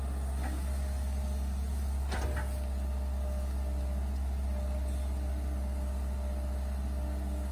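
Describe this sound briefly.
Hitachi hydraulic excavator's diesel engine running steadily while it digs a ditch.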